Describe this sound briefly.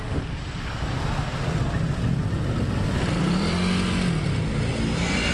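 Street traffic by a busy road: a steady, heavy low rumble of vehicles, with scattered voices of passers-by.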